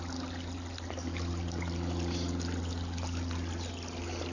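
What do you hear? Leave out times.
Shallow creek water trickling and splashing over stones.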